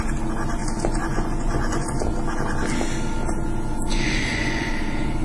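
Steady low background hum with faint light taps and scratches of a stylus writing on a tablet. A soft hiss comes in about three and a half seconds in and lasts about a second and a half.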